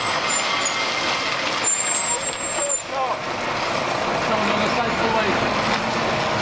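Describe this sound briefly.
Heavy-haulage MAN lorry pulling a low-loader with a locomotive aboard, its diesel engine running as it drives slowly up and past.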